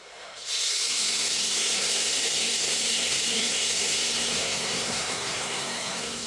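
A loud, steady rush of air from a motor-driven blower, with a low hum under it. It starts abruptly about half a second in and holds steady.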